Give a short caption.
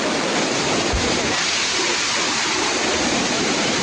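Large waterfall pouring over rocks: a steady rush of falling water.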